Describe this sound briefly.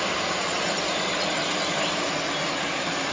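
JCB Fastrac tractor's diesel engine running steadily while it pulls a plough through a field, with a constant engine hum.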